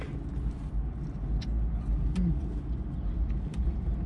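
Steady low rumble of a car idling, heard from inside the closed cabin, with a few small clicks of eating and a short low hum about halfway through.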